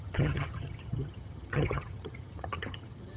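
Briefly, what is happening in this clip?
Water slapping against the hull of a racing powerboat moving slowly on choppy water.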